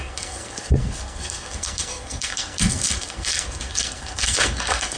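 A baseball card pack is picked up with a dull knock on the table about half a second in, then its wrapper is torn open with a run of quick crinkling, tearing crackles.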